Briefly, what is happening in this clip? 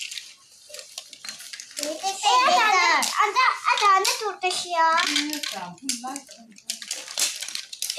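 Young children chattering in high voices while small plastic toys clatter and click against each other and the floor.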